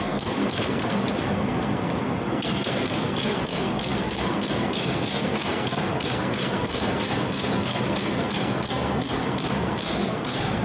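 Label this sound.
ratchet wrench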